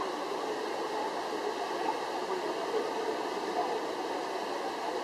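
Water of the Trevi Fountain cascading over its rock work into the basin, a steady rushing with the indistinct chatter of voices beneath it.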